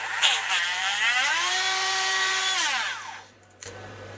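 Small electric drill motor revving up with a rising whine after a click, running steadily for about a second and a half, then winding down, while enlarging a hole in a plastic project box.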